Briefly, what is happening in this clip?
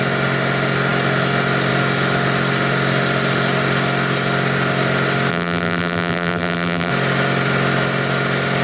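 Quincy two-stage, 80-gallon cast-iron air compressor, its V-twin pump driven by a 5 hp electric motor, running steadily. An even mechanical drone that does not change in pitch or level.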